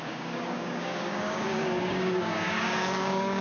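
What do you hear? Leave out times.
Several small rallycross cars of the up-to-1600 cc class racing together, their engines revving up and down through gear changes with several engine notes overlapping.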